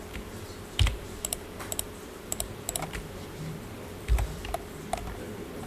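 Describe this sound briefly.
Computer keyboard and mouse clicking in irregular scattered taps, with a few louder knocks, over a faint steady hum.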